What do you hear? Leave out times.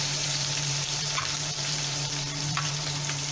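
Chopped onion frying in hot mustard oil in a kadai.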